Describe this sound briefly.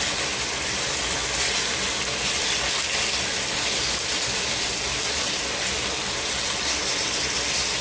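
Chicken pieces sizzling in oil in a stainless steel frying pan, a steady hiss, with occasional light clicks and scrapes as tongs turn the meat.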